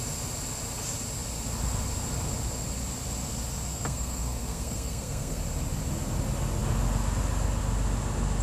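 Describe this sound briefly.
Semi-truck diesel engine idling, heard inside the cab.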